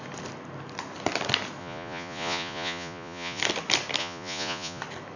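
Thin plastic bag crinkling in the hands in irregular bursts as it is handled and tipped out over a bowl, loudest about one and three and a half seconds in.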